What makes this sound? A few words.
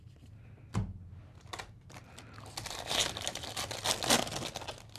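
foil card pack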